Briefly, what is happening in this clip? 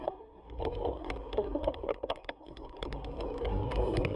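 Wind rushing over a bike-mounted GoPro and road rumble from a bicycle at speed, with a steady clatter of knocks as the camera shakes on its mount over rough road surface.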